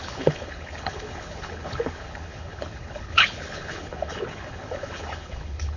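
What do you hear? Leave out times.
Tucktec foldable kayak paddle dipping and splashing in lake water, stroke after stroke, growing fainter as the kayak pulls away.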